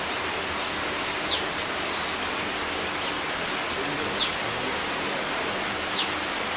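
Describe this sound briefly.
Steady rain falling on leafy foliage.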